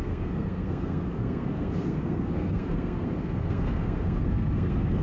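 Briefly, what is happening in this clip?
Steady low rumble of a vehicle's engine and tyres on the highway, heard from inside the cabin while driving.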